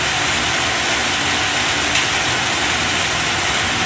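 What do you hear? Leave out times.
Heavy rain falling steadily on banana plants: a dense, even hiss with no breaks or changes in level.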